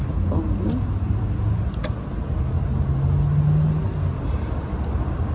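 Low steady rumble of a passing motor vehicle, with a low hum that swells past the middle and fades again, and one light click about halfway through.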